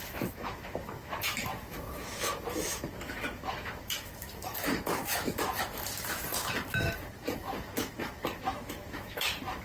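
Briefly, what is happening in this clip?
Close-up eating sounds: chewing and fingers picking at rice and fried fish on a plate, in scattered short clicks and smacks.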